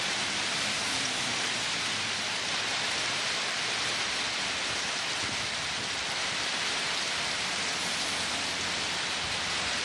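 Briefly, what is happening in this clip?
Heavy rain pouring steadily onto a wet paved street, with the low hum of traffic passing on the road underneath.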